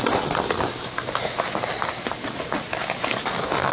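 A folded paper pamphlet being opened out and handled, with soft, irregular crinkling and rustling.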